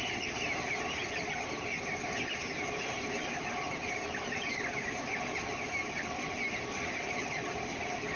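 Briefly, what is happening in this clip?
A large flock of 18-day-old broiler chicks calling all at once, a continuous chorus of short peeps and clucks, over a steady hum with a few constant tones.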